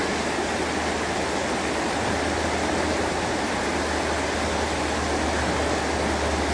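Shallow river rushing over rocks and small rapids, a steady even rush of water. A low rumble underneath grows stronger near the end.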